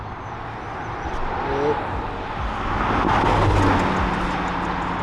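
Green Audi R8 Spyder driving past close by, its engine and tyre noise swelling to its loudest about three and a half seconds in, then fading as it pulls away.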